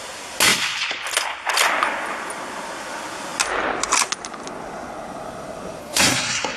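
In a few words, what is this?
rifle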